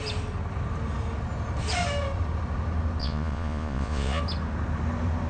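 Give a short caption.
A vehicle engine idling with a steady low hum, joined by several brief hissing bursts and a few short high chirps.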